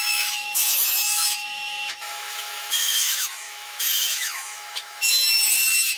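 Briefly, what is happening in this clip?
Sliding miter saw cutting pine pallet boards.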